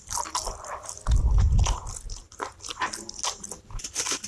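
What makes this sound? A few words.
chewing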